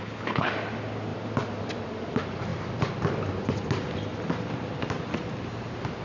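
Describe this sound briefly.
Basketball bouncing on an asphalt court during play, with sharp, irregular bounces: sometimes in quick runs of dribbles, sometimes spaced out.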